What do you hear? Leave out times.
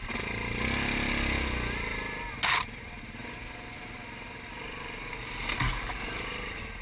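ATV engines running and revving as the quads crawl over rocky trail.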